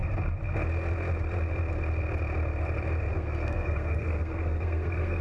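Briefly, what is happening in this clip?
A slingshot spec modified race car's engine running hard at racing speed, heard on board, its revs dropping and rising again in a repeating cycle as the car goes into and out of the turns of a dirt oval. A steady high whine and rushing noise run under the engine throughout.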